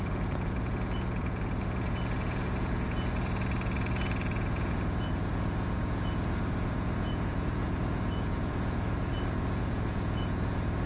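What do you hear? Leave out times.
Optare Solo bus's diesel engine heard from inside the saloon.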